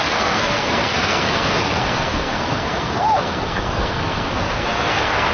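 Small sea waves breaking and washing on a sandy beach: a steady surf wash, with wind buffeting the microphone. About halfway through there is one short call that rises and falls in pitch.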